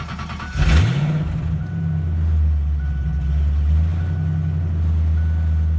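1988 Ford Mustang's fuel-injected V8 being cranked on the starter, catching about a second in with a quick rev, then dropping to an idle that wavers in level for a few seconds before settling. The owner says it idles like garbage and suspects a vacuum leak. A warning chime beeps about once a second.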